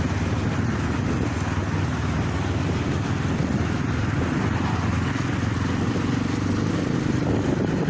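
Motorcycle engine running steadily while riding in traffic, heard from on the bike, under a steady rush of wind and road noise.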